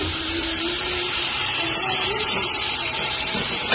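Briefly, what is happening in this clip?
Diced red onion sizzling in oil in a stainless steel stockpot, a steady hiss.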